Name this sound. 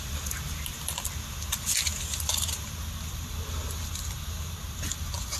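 leaf rustle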